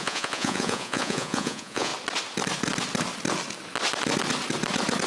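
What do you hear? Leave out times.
Miracle Fireworks Minigun Blaster, a 200-shot roman candle barrage, firing in rapid succession: a dense stream of pops with a few brief lulls.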